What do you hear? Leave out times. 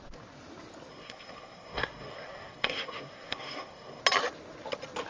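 Pot of fish curry boiling as fish pieces go in and a steel ladle stirs them through.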